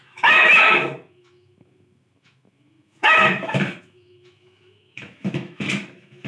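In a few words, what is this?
dog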